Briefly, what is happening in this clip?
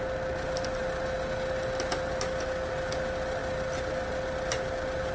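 Sparse, irregular light clicks of a screwdriver working a small screw into a plastic box, the screw cutting its own threads. The clicks sound over a steady background hum.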